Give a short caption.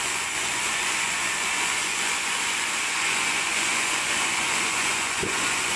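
Large vertical band sawmill running and cutting wadang timber as the carriage feeds a plank through the blade: a steady, even noise of the blade in the wood.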